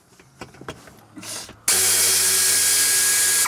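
Air ratchet on a long extension spinning a bolt out at full speed. After a brief blip, it runs flat-out with a loud hiss and whine for nearly two seconds from about one and a half seconds in, then stops suddenly.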